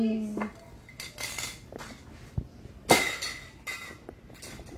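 Cutlery and dishes clinking, scattered clatter with a sharp clink about three seconds in that rings on for nearly a second.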